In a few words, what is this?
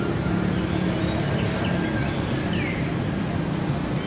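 engine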